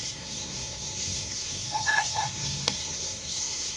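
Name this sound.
ambience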